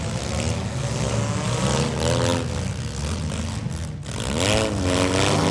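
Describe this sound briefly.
Several demolition-derby compact-car engines revving hard together, their pitches rising and falling over a steady low rumble as the cars push against one another.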